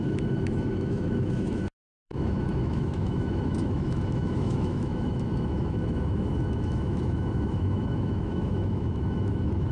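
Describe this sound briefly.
Loud, steady rumble of an airliner's engines and rolling on the ground, heard from inside the cabin.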